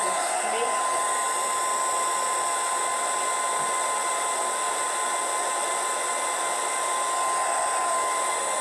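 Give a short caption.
Hand-held hair dryer running steadily: a constant rush of air with an even, high motor whine, blowing hair straight over a brush.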